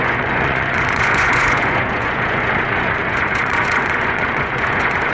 Mega Bridge, Bangkok lifting gantry
Samut Prakan, Thailand